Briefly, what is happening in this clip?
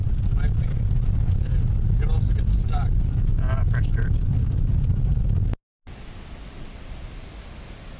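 Loud low rumble of a car driving on a wet gravel road, heard from inside the cabin.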